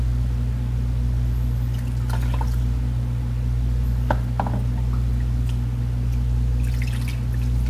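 Water poured from a cup over a puppy's wet fur into a plastic tub, splashing and dripping in three short pours, over a steady low hum.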